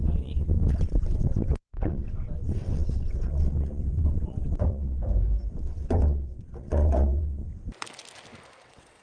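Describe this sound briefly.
Wind buffeting an action-camera microphone on a small boat on choppy water, a dense low rumble with water sloshing against the hull.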